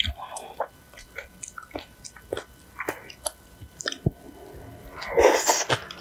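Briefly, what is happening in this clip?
Close-miked eating sounds of a person chewing spicy instant ramen noodles, with many small wet mouth clicks. Several loud slurps come through.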